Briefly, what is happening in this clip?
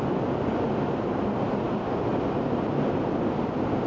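Hurricane-force wind and driving rain and spray blowing steadily across a ship's open deck, a loud constant rushing noise with wind buffeting the microphone and a faint low steady hum beneath.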